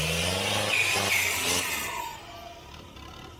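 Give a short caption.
Off-road 4x4's engine running.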